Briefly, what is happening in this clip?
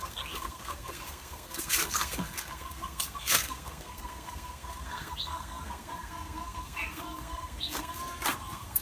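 A kitchen knife sawing through the thick, knobbly rind of a whole jackfruit, giving scattered short crunching cuts. A chicken clucks and small birds chirp in the background, over a faint steady high tone.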